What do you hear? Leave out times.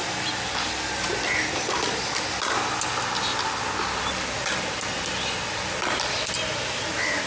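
Dry twigs and stalks snapping and crackling as a wood fire is lit in a clay stove.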